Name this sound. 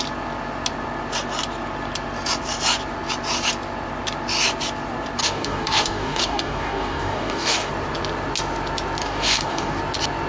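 vegetable peeler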